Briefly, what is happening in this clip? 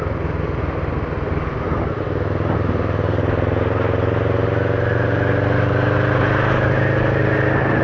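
Kawasaki ER-5's parallel-twin engine running steadily under way, with road and wind rush.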